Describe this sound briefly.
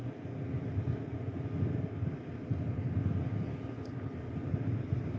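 Wind buffeting a phone's microphone outdoors: a low, uneven rumble that rises and falls.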